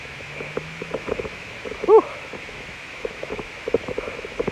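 Footsteps crunching along a dry dirt path, coming as irregular short knocks several times a second. About two seconds in there is one short, loud vocal sound.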